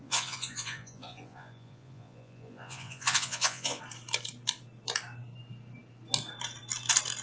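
Clicks and light rattling of small plastic craft pieces and packaging being handled on a table, in three short clusters, over a low steady hum.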